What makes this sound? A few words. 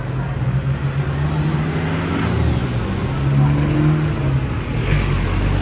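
vehicle engine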